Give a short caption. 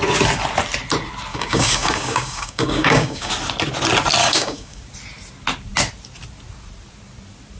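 Book and paper handling at a desk: pages rustling and a few soft knocks as a book is handled and a spiral notebook set down.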